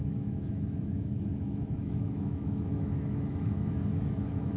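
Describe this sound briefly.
Combine harvester running as it cuts wheat: a steady engine and threshing drone with a few held tones over a low rumble, growing gradually louder as the machine comes closer.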